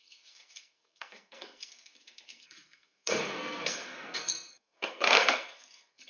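Handling noises as a sandpaper-sleeved sanding drum is fitted onto a homemade plywood lathe's threaded metal shaft: light knocks and clicks, two louder scraping rubs starting about three and five seconds in, and faint metallic clinks near the end.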